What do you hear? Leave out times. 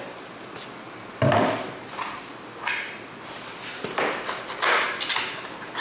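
Cardboard box being opened by hand: paper and cardboard flaps rustling and scraping.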